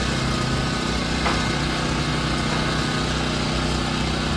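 An engine running steadily at idle: a constant hum of fixed tones over an even hiss.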